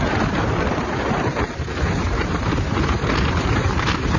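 Hurricane wind buffeting a phone's microphone: a loud, gusting rumble with a brief lull a little under two seconds in.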